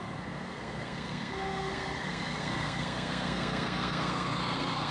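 Locomotive approaching on the track: a steady low engine hum under rolling noise that grows steadily louder throughout.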